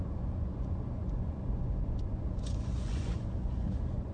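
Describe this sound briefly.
Steady low rumble of a car idling in stopped city traffic, heard from inside the cabin.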